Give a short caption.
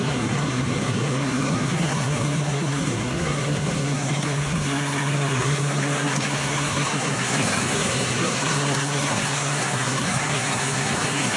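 2015 John Deere 6155RH tractor's 6.8 L six-cylinder diesel engine idling steadily at about 1,000 rpm.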